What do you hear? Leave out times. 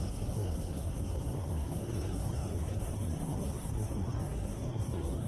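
Forest insects, cricket-like, calling steadily.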